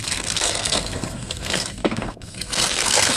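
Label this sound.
plastic bag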